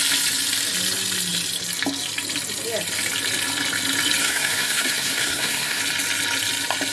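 Marinated mutton sizzling steadily as it is scraped from a glass bowl into a hot clay handi with a wooden spatula, with a couple of short knocks of the spatula.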